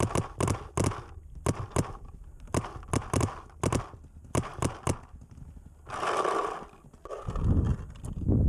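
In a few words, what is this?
paintball gun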